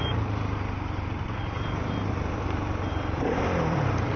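Bajaj Pulsar RS200 single-cylinder engine running steadily at low revs, heard from the rider's seat, with a brief rev that falls back about three seconds in.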